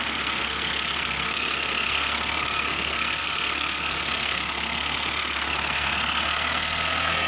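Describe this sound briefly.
Millat Massey Ferguson 375 tractor's diesel engine running steadily as it works a front blade through soil.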